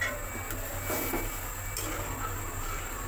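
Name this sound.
spatula stirring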